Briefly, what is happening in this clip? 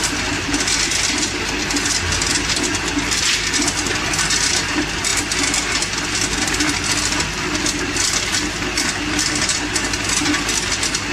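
Tube ice from a tube ice machine clattering down a stainless chute into a plastic basin: a dense rattle of many small ice cylinders that does not stop, over the machine's steady hum.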